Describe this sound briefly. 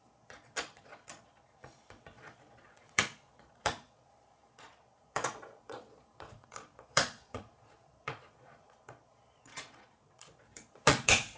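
Plastic K'nex rods and connectors clicking and snapping together, with pieces knocking on a wooden tabletop.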